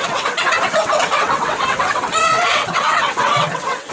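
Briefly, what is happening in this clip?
A large flock of Sonali chickens clucking and calling together, a constant overlapping chatter of many birds with a few louder calls standing out.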